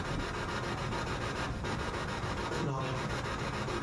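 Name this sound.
spirit box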